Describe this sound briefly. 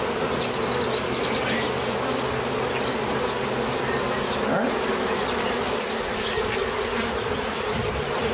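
Honey bees from an opened hive buzzing in a steady, dense hum.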